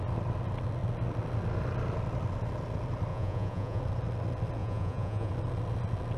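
Motorcycle engine running steadily at low speed in slow traffic, a constant low rumble.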